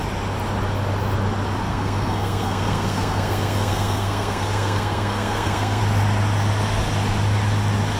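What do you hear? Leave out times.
Road traffic going by on a city boulevard.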